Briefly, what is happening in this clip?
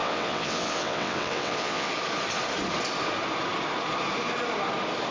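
Drop-type case packing machine running steadily.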